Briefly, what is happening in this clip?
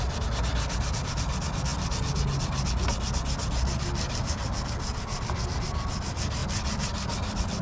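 Wet sanding of a plastic headlight lens by hand: fine-grit sandpaper on a foam sanding disc holder rubbed steadily back and forth across the lens. This is the first sanding step of restoring an oxidized headlight.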